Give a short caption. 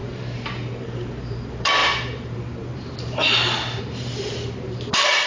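A 170 lb barbell loaded with iron plates is set down on the floor between deadlift reps.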